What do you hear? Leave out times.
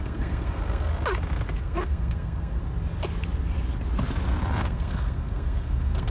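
Steady low rumble of a GMC vehicle's cabin.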